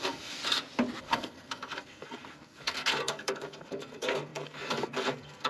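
Close-up rustling, scraping and small irregular knocks as electrical wire is fed by hand along a rusty truck frame, the winter jacket sleeve rubbing against the metal.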